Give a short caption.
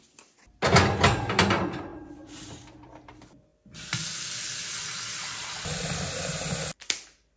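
A sharp knock and some clatter.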